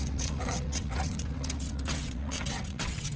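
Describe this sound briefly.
Trials bicycle's freehub ratchet clicking in quick, irregular runs along with tyre knocks as the bike hops and rolls away, the clicking fading as it goes.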